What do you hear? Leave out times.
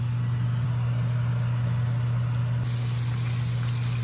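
Seasoned flour being stirred in a stainless steel bowl, with a few sharp clinks of a utensil against the metal.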